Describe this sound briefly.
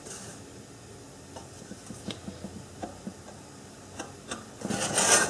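Carbide-tipped scribe scratching layout lines into a round metal pan along a steel rule.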